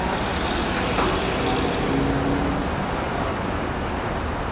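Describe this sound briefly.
City street traffic.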